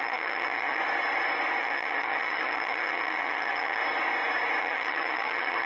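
Recorded diesel locomotive engine sound from a Zimo sound decoder, played through a small speaker in a 3D-printed enclosure inside an Aristocraft SD-45 model's shell: a steady engine rumble with a thin high whine over it.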